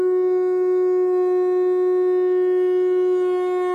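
A single long, loud note blown on a horn-like instrument, held at one unwavering pitch with strong overtones.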